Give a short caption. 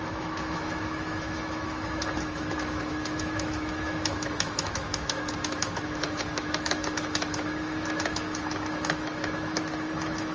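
Garden shredder running steadily.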